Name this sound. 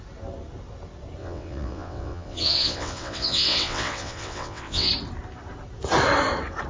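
chirps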